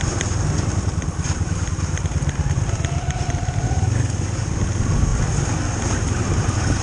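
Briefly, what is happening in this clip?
Snowmobile running steadily along a trail, its engine and track drone swelling and easing a little with the throttle, with some wind noise.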